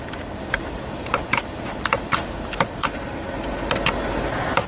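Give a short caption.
Soft clicks of an ORA Lightning Cat's cabin controls and console toggle switches being pressed one after another.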